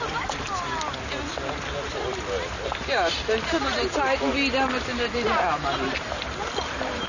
monheim, rheindeich, sonntagsspaziergänger
konversationen flanierender sonntagsspaziergänger
project: :resonanzen - neanderland soundmap nrw: social ambiences/ listen to the people - in & outdoor nearfield recordings
18 April 2008, 13:36